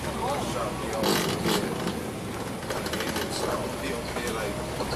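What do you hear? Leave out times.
Cummins ISL9 diesel of a NABI 40-SFW transit bus heard from inside the passenger cabin, a steady low drone as the bus drives.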